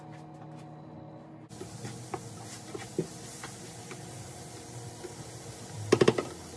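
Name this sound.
food frying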